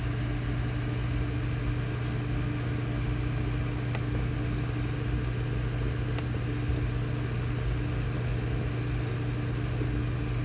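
A steady low machine hum, like a fan or appliance running, with two faint clicks about two seconds apart near the middle.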